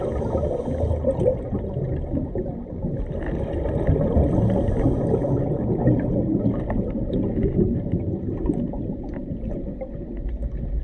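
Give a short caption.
Scuba diver breathing through a regulator underwater.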